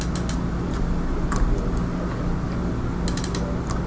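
Computer keyboard keys clicking in short runs: a quick burst of keystrokes near the start, a single one in the middle and another burst near the end, over a low steady hum.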